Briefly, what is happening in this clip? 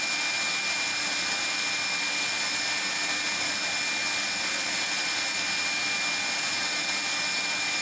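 Hot-air blower of a plastic welding gun running steadily, blowing air set to 260 °C: an even rush of air with a faint high whistle.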